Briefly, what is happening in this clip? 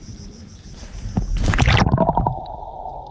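A person diving into the sea.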